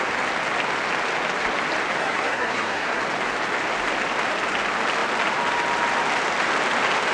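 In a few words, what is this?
applause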